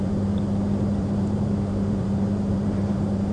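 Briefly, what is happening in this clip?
Steady low electrical hum with hiss: the recording's constant background noise, with no other sound.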